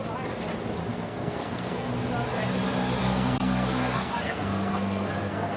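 City avenue traffic: a large motor vehicle's engine running low and steady, growing loudest about halfway through, under the talk of passing pedestrians.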